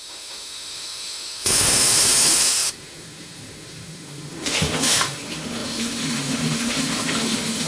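Stovetop pressure cooker hissing, then one loud whistle of escaping steam lasting about a second. Then a tap runs, with water splashing over the closed cooker held beneath it to cool it right after its first whistle, which stops the pasta from overcooking.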